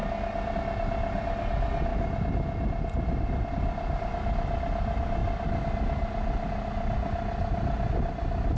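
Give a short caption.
1977 VW LT 31 fire service equipment truck driving at parade pace, its engine and road noise running steadily with a steady whine, heard with wind buffeting the microphone.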